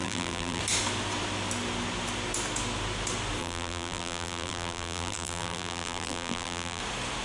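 A few faint, sharp clicks and taps of a small screwdriver on the screw and plastic base of a netbook as the screw is undone, over a steady low mechanical hum in the room.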